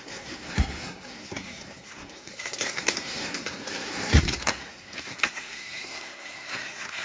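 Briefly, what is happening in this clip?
Bubble wrap and plastic packaging rustling and crinkling as wrapped crockery is handled.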